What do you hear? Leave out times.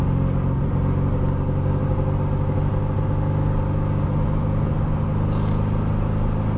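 Air-cooled 1700 cc flat-four engine of a turbocharged 1979 VW Beetle running at a steady speed under way, heard from inside the cabin as an even drone.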